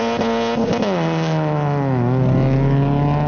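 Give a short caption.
Supercar and modified car engines accelerating hard and revving, one car after another, each note climbing with the revs and dropping away as the car passes.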